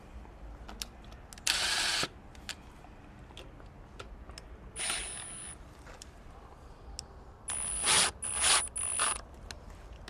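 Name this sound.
cordless drill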